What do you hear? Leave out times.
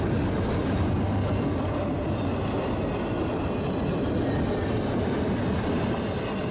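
Double-stack intermodal freight train passing at a steady speed: a continuous, even noise of steel wheels rolling on the rails under the long string of container-laden well cars.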